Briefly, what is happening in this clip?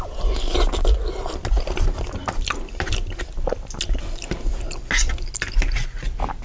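Close-miked chewing of a mouthful of lasagna: wet mouth smacks and clicks. Now and then a metal fork scrapes and taps in the foil tray.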